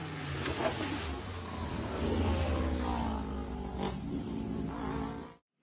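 Two motorcycles approaching and passing at speed, their engines revving. The engine pitch glides down and then up again, and the sound is loudest about two and a half seconds in.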